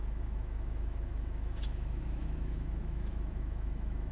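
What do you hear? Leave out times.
Steady low drone of a Troller 4x4's engine and road noise, heard from inside the vehicle as it drives slowly.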